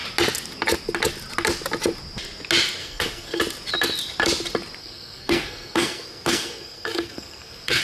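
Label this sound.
chopping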